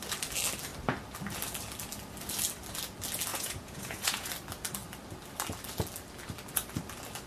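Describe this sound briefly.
Small product packaging being handled in the hands.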